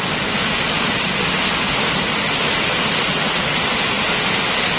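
Steady, even rushing hiss of water, unbroken and unchanging in level.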